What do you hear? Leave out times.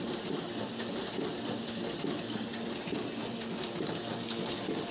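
Sheet-fed offset printing machine running, feeding and printing non-woven bag sheets.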